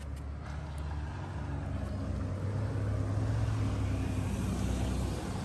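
Low engine rumble of a motor vehicle, swelling to its loudest about three seconds in and then fading, as a vehicle passing by does.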